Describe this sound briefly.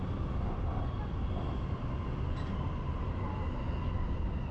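Electric commuter train heard from inside the car, slowing for a station stop.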